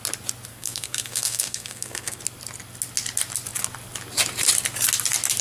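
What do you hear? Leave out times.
Foil trading-card booster pack wrapper crinkling in irregular bursts as it is handled in the hands.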